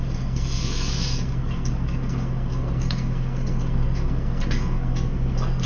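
Steady low electrical hum from running kitchen appliances, with soft scattered clicks of chewing as a toasted hot dog is eaten and a brief hiss about half a second in.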